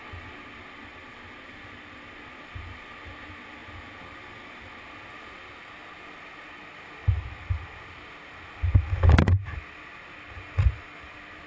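Steady hum of a ferry's car deck, the ship's engines and ventilation droning with a few faint steady tones. A little over halfway through, a cluster of dull thumps and knocks comes close to the microphone, one sharper knock among them, and there is a last single thump a second or so later.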